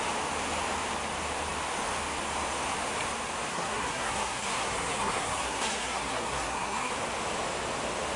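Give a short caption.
Steady machinery noise in a workshop: an even rushing sound with a low hum underneath that swells and fades a few times.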